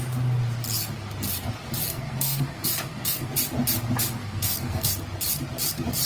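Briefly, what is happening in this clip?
Hand ratchet clicking as it backs out the screws holding a KTM 450 EXC-F four-stroke's oil pump.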